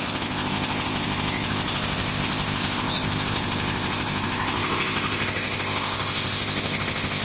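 An engine running steadily with a fast, even beat, getting a little louder about three seconds in.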